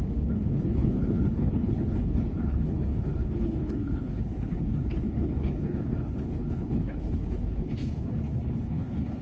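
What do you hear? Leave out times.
Heavy diesel construction machinery running steadily.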